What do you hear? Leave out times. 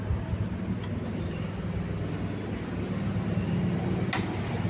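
Thin bicycle brake-cable wire being handled and bent by hand, giving a few sharp clicks.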